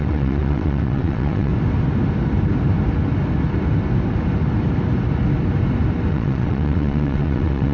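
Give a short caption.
Steady cabin noise of a jet airliner descending toward landing, heard inside the cabin by the window: a low, even rush of engine and airflow with a faint steady tone running through it.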